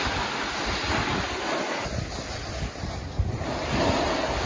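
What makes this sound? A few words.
wind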